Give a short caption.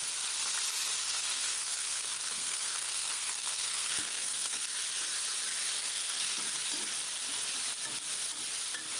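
Ground beef frying in a hot stainless-steel wok with onion and garlic.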